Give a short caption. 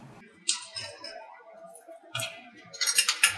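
Small metallic clicks and ticks of a hex wrench turning the 5 mm bolts into a scroll pump's outboard housing while they are run in loosely: a few separate clicks.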